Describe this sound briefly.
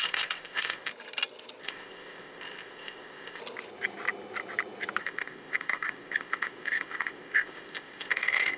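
Wood lathe shop sounds played back fast: quick clicks and knocks of a chuck and a wooden bowl blank being handled.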